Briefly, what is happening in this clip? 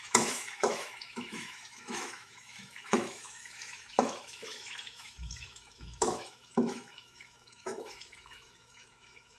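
Pork adobo sizzling as it fries in a wok, with a slotted metal spatula scraping and knocking against the pan as it is stirred.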